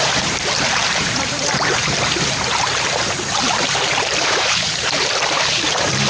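Small waves washing onto a shallow sandy shore, the hiss swelling and fading about every second and a half. Low steady tones come in near the end.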